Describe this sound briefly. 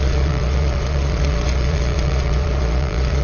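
Engine-driven welder running at idle.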